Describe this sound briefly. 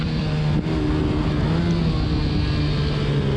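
125cc racing minibike engine running hard at high revs on track, heard from the onboard camera.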